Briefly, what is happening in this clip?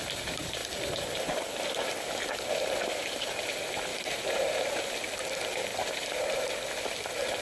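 Mountain bike tyres rolling over a wet gravel lane: a steady crackling crunch, dotted with many sharp ticks.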